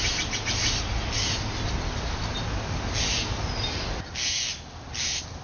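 Steller's jays giving a series of short, harsh, rasping calls: several in quick succession in the first second, then single calls spaced a second or so apart toward the end.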